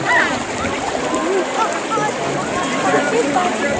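Background chatter of several people talking at once, voices overlapping.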